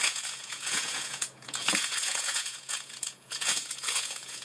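Small plastic zip bags of diamond-painting drills crinkling and rustling as they are handled, in bursts with two short pauses.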